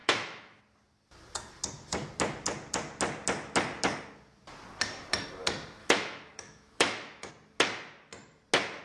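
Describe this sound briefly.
Repeated hammer blows seating a restored hammer's head onto its new walnut handle.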